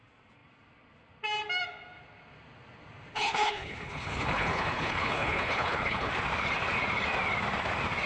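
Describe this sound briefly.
Siemens Velaro RUS "Sapsan" high-speed electric train sounding short horn blasts on its approach.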